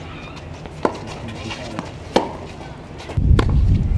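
Tennis ball impacts on a hard court: two sharp pops about a second and a half apart, with a fainter knock between them. Near the end a louder low rumble sets in.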